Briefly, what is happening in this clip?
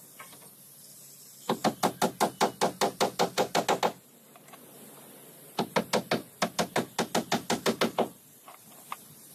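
A mallet rapping a tool held against the edge of a wooden boat's hull plank.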